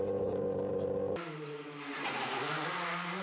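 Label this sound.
rally car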